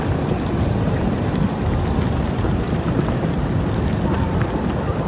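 Storm-force wind rumbling steadily across the microphone, with faint scattered ticks over it.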